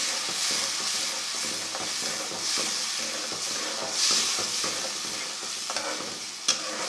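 Curry masala of onion, tomato paste and ground spices sizzling as it fries in hot oil, stirred and scraped around the pan. The sizzle swells and fades, and a couple of sharp clicks come near the end.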